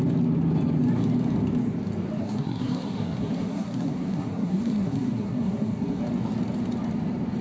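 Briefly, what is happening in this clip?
Diesel passenger railcar heard from inside the cabin.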